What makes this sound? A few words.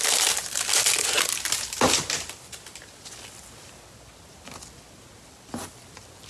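plastic wrapping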